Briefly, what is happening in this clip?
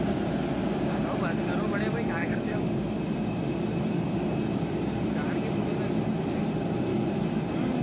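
Jet aircraft turbine engines running on an airport apron: a steady, loud rumble with a constant high whine.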